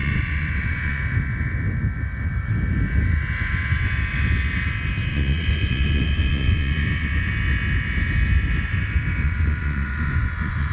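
Homemade aeolian harp, its fishing-line strings stretched on a plastic water-pipe frame, sounding in the wind: several steady, high, overlapping tones that swell in the middle and fade toward the end, over wind rumbling on the microphone.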